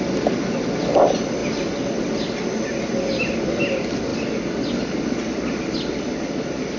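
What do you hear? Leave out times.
Diesel railcar approaching slowly, a steady low running noise.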